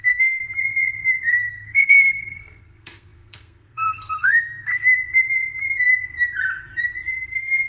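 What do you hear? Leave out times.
Cockatiel whistling a repeated tune.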